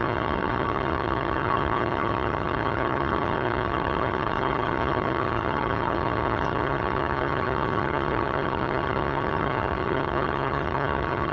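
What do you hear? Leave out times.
Steady hum of running aquarium equipment: an even hiss with a thin, constant whine that does not change.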